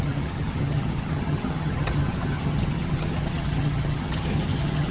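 Computer keyboard keys clicking as a word is typed: a string of irregular sharp keystrokes over a steady low hum.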